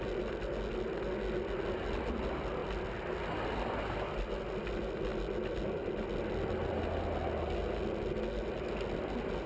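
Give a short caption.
Steady rush of wind and road noise picked up by a bicycle-mounted camera while riding, with cars passing in the lanes alongside.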